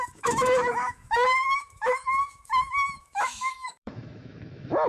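Doberman pinscher yelping in a quick string of about seven sharp cries after touching an electric fence wire; the yelps stop about four seconds in.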